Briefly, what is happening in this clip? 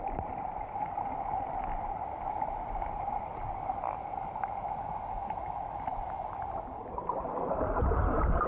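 Muffled rushing and gurgling of river current heard underwater through a submerged camera, with a few sharp clicks and low knocks.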